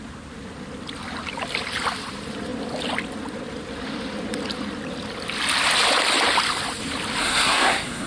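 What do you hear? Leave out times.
Waves lapping against the pier in a steady wash of water, with several short louder splashes.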